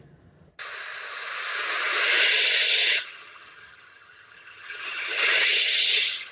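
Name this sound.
hiss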